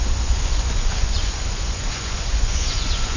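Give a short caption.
Field insects droning steadily on one high, unbroken note, with a faint low rumble beneath.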